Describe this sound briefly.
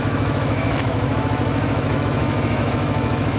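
Engine of a homemade mobile circular-saw rig running steadily.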